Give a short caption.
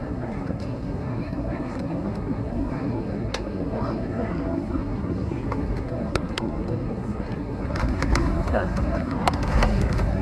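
Airbus A321 cabin noise on final approach: the steady rush of engines and airflow with a faint constant hum.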